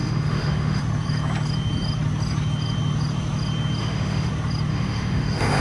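Cricket chirping in an even rhythm, about two and a half high chirps a second, over a steady low mechanical hum. Shortly before the end a louder rushing noise comes in.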